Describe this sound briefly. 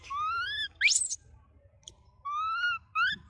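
Baby macaque calling: a string of short, high coos that rise and fall in pitch.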